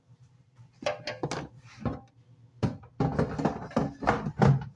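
Kitchen handling noises: a run of sharp knocks and taps in quick clusters, starting about a second in, as things are picked up and set down around the counter.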